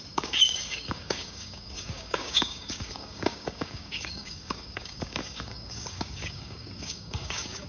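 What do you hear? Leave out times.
Tennis balls struck by racquets and bouncing on a hard court during a doubles rally, heard as sharp irregular knocks.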